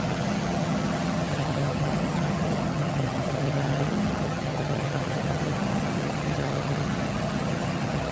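Steady, loud background noise of an underground metro station platform, mostly ventilation and rumble. A low hum swells and fades about every second and a half.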